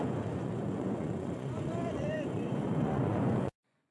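Wind buffeting the microphone on a moving motorbike carrying riders, with engine and road noise beneath; a brief voice is heard about two seconds in. The sound cuts off abruptly near the end.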